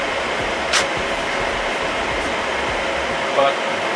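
Steady rushing of server and cooling fans running in a rack room. A single sharp click about a second in, as a plastic cover is set into place inside the open server.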